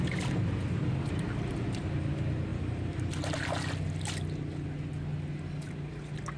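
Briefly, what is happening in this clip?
Hands swishing lettuce leaves through water in a metal basin, with repeated splashes and trickling drips as leaves are lifted out and shaken.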